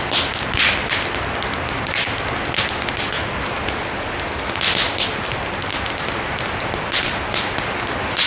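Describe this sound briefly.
Wood campfire crackling, with irregular sharp pops and snaps over a steady background hiss.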